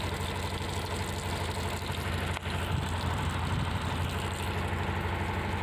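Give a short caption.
Tap water pouring in a steady stream into a plastic bucket, a continuous rushing splash, with a steady low hum underneath.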